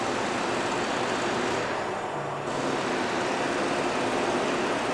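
A lathe running steadily with no cut being taken: an even mechanical motor and gearbox noise with a faint low hum.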